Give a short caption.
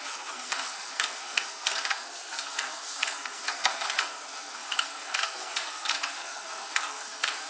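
Battery-driven Let's Go Fishin' toy game running: its small motor turns the plastic pond, with a steady, dense clicking and rattling of gears and plastic fish that goes on without a break.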